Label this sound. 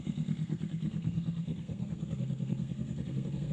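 motorcycle exhaust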